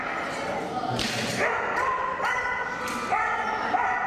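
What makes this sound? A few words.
dog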